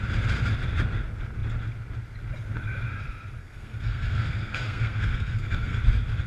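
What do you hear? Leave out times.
Gusty wind buffeting a helmet-mounted camera's microphone.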